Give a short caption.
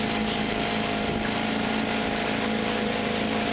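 A small boat's motor running steadily under way, over water and wind noise.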